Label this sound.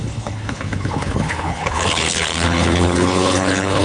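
race car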